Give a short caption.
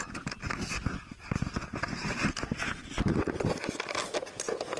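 Handling noise of the camera: irregular rubbing, scraping and knocking against the microphone.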